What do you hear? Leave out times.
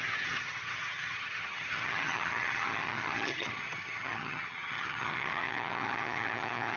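Electric stick blender running steadily in a bowl of raw eggs and milk, whisking them into a smooth mix.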